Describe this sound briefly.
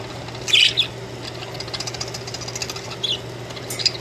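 Pet budgerigars chirping and chattering in their cage: many short, high chirps scattered throughout, over a steady low hum. There is one sharp knock late on.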